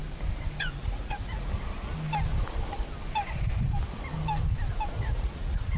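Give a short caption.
Birds calling again and again in short calls that fall in pitch, over a low, gusty rumble of wind on the microphone.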